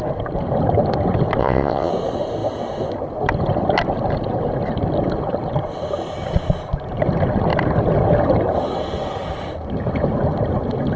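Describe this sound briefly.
A swimmer breathing in the water.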